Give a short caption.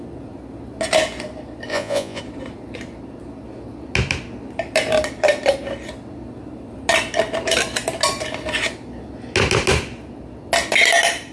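A metal spoon clinking and tapping against a plastic mixing bowl.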